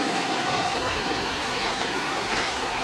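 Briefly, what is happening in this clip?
Steady hiss of rain falling around a railway station platform.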